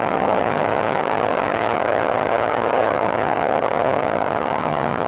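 Embraer E175's twin turbofan engines at approach power as the jet flares to land: a steady rushing jet noise that slowly fades.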